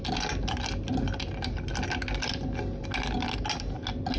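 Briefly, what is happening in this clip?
Silicone spatula stirring broken pieces of dark chocolate in a stainless steel saucepan: the still-solid pieces clack and scrape against the pan in quick, irregular clicks, over a steady low hum.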